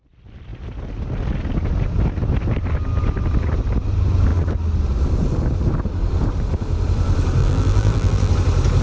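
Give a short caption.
Kawasaki Ninja 250's parallel-twin engine running on the road under heavy wind rush on the microphone.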